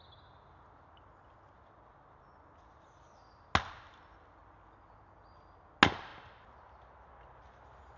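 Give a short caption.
Log-splitting axe striking firewood on a chopping block.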